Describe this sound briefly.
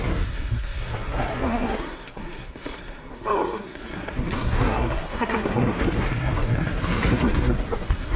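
Wind buffeting a helmet or bike-mounted camera's microphone, mixed with the constant knocks and rattles of a Santa Cruz Megatower full-suspension mountain bike hammering over rough dirt and roots at speed.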